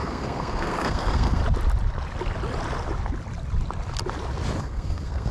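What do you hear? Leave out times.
Wind buffeting a chest-mounted action camera's microphone as a steady low rumble, with small waves lapping against the rocky shore and a few faint clicks.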